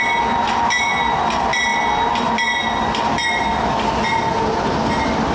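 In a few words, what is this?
freight train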